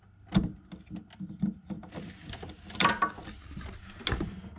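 Clicking and knocking of a small ratchet and the plastic parts of an Ideal Logic boiler being worked on by hand, with a scraping rustle for a couple of seconds in the middle.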